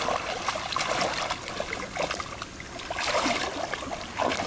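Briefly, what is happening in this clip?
Hands sloshing and splashing through shallow, muddy pond water, groping in the silt, in irregular bursts.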